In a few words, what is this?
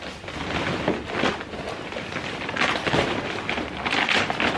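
shopping bag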